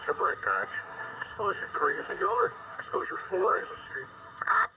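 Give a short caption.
An emergency-services scanner radio relaying dispatch voice traffic, the voices thin and band-limited.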